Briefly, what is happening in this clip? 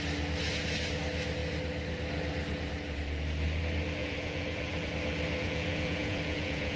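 A large engine of heavy machinery running steadily and loudly.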